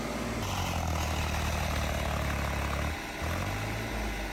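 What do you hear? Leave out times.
Diesel tractor engines running hard under load as one tractor tows another out of deep mud through a tow strap.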